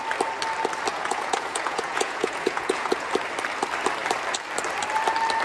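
Audience applauding: dense, steady clapping. A held high call rises over the clapping near the end.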